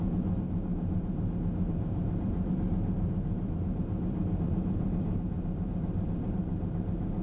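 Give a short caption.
Heavy diesel farm machinery running steadily at a constant engine speed: a loud, even drone with no change throughout.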